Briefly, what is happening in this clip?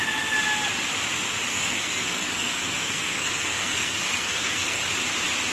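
Brown floodwater from a river swollen by heavy rain rushes steadily over a low concrete weir.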